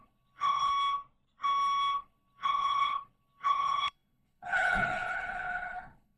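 Vehicle reversing alarm beeping steadily, about one beep a second, five times. It is followed by a louder, sustained sound of about a second and a half with a couple of tones in it.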